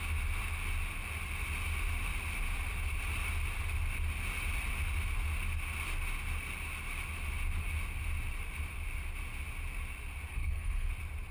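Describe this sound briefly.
Wind buffeting the microphone of a camera mounted outside a moving car, over a steady running noise from the car.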